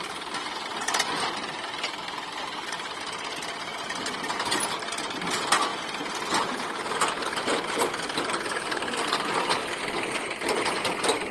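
Eicher 551 tractor's diesel engine running with a steady, rapid clatter.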